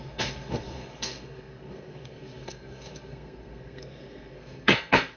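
Hands handling trading cards at close range: light clicks and rustles, then two sharp, much louder snaps in quick succession near the end.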